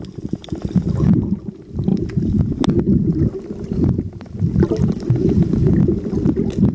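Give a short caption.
Muffled underwater rumbling and gurgling picked up by an action camera during a spearfishing dive, with scattered small clicks.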